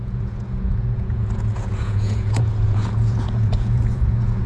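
A steady low mechanical hum over a low rumble, with a few short clicks and taps scattered through it.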